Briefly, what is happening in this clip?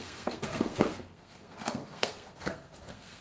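Cardboard shipping boxes handled on a wooden table.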